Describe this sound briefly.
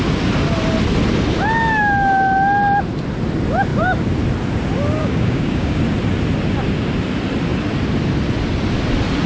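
Surf breaking and washing over a rocky shore, with wind buffeting the microphone.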